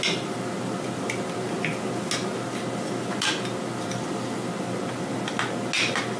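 Plarail plastic toy track parts clicking as a yellow support bracket is snapped onto a blue curved track piece and the piece is set down on a wooden floor: nine or so scattered sharp plastic clicks and knocks, the loudest about five and a half seconds in.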